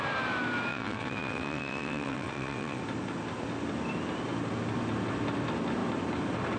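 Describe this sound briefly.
Engine of a bomb-loading lift truck running steadily under the bomber, with a regular pulsing throb.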